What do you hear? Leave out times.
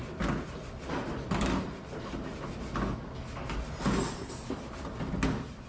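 Commercial pre-rinse spray nozzle hissing steadily as it sprays water onto stainless steel pots and pans, with frequent clanks and knocks of metal pans and dishes being handled.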